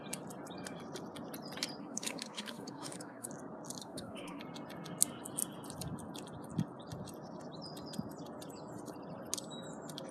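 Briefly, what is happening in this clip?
Grey squirrel gnawing and cracking a nut close to the microphone: scattered sharp clicks and crunches over a steady background hiss, with faint birdsong.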